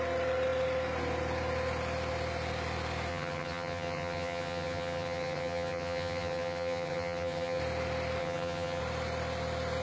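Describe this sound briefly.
Engine-driven tubewell turbine pump running steadily under test.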